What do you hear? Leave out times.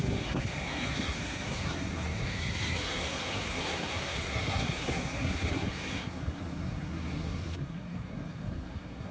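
Outdoor street noise with vehicle engines running: a steady low engine hum under general outdoor noise, with a few sharp knocks.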